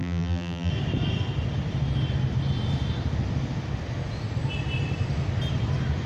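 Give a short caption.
Steady low rumble, like traffic or an engine running nearby, with short high bird chirps scattered through it.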